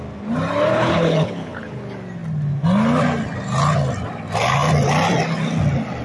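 Twin-turbocharged rat-rod truck's engine revving, its pitch rising and falling several times as it drives and turns off the road. The loudest surges come in the middle of the stretch.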